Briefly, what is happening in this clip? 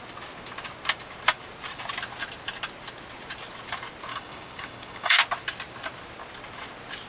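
Scattered light knocks, clicks and clatter in short clusters as boards, a plywood sheet and a metal track are handled and set down.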